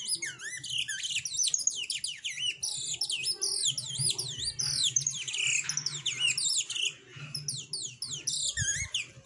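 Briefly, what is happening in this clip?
Domestic canary singing.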